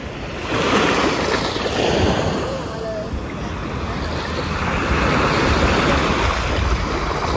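Small waves lapping and washing up onto a sandy shore, each wash swelling and then falling away over a second or two.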